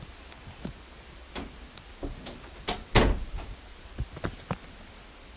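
Handling noise from a handheld camera: scattered light clicks and rubs, with a louder knock and rub about two and a half seconds in, over a low steady hum.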